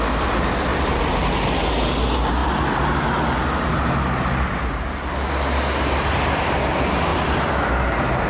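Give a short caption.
Street traffic: motor vehicles passing.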